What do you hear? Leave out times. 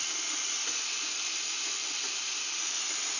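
An RC car's electric motor and drivetrain spinning fast, turning a 12-volt DC motor through a pinion so that it works as a generator charging the battery.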